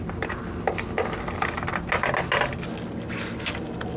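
Scattered sharp clicks and ticks of a screwdriver and wire ends at the screw terminals of a mini split outdoor unit's terminal block as the wires are landed, with a quick run of clicks about two seconds in.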